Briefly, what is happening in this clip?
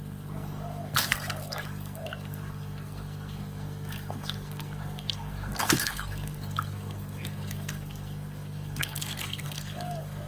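Water splashing and sloshing in a fish tank.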